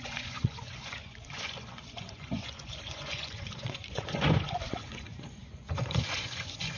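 Water poured from a mug and trickling over a grey mullet as it is rubbed clean by hand, with wet splashing and dribbling. A single sharp knock about halfway through is the loudest sound.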